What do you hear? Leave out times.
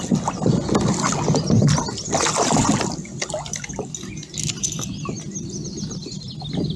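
A hooked bass thrashing and splashing at the surface beside a kayak, with scattered clicks and knocks from the fishing gear and hull.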